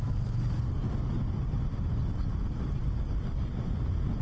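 Honda VFR800F's V4 engine running steadily while riding, with a dense low rumble of wind and road noise over the rider's camera microphone.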